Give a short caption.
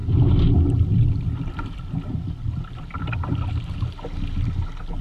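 Lake water splashing and gurgling against the hull and outrigger floats of a Hobie Tandem Island sailing kayak under sail, an irregular wash with scattered slaps.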